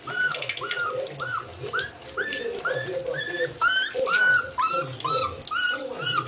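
A 50-day-old puppy whining while being bathed: a run of short high cries, each rising then falling, about two or three a second, getting louder about halfway through.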